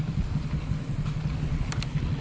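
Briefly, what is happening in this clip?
Riding noise from a mountain bike on a trail: continuous rumble of tyres and wind on the microphone with a steady low hum.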